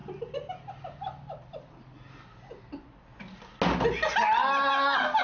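A partly filled plastic water bottle, flipped onto a wooden table, hits it with a sudden thud about three and a half seconds in and ends up on its side. A burst of loud voices and laughter follows at once, after soft murmurs and giggles.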